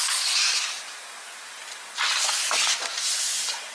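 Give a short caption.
Paper pages of a book being turned.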